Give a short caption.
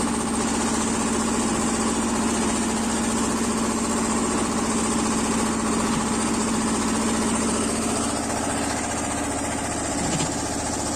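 The diesel engine of a BJR F 3800 compact tractor, a Lombardini 5LD-825-2, runs steadily under load while the tractor tows a box scraper full of soil.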